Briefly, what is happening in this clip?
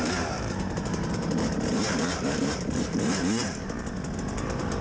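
Kawasaki dirt bike engine heard from the rider's position, revving up and dropping back again and again as the throttle is opened and closed.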